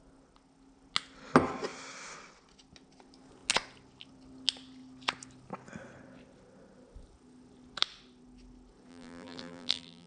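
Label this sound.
carburetor parts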